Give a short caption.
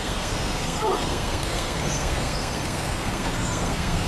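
Outdoor marsh ambience.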